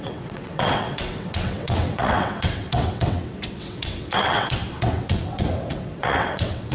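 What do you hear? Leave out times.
Stone pestle pounding garlic cloves in a heavy stone mortar.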